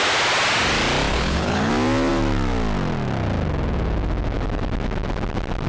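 Heavily distorted, clipped effects-processed audio: layered pitches slide and warble, a tone arches up and back down about one and a half seconds in, then the sound breaks into rapid pulsing before cutting off abruptly near the end.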